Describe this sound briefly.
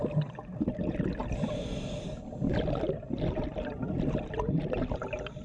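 Scuba divers' regulator breathing heard underwater: muffled gurgling and bubbling.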